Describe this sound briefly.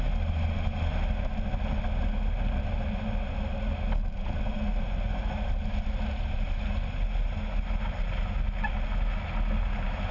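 Jeep Wrangler LJ Rubicon driving, heard from under the front axle.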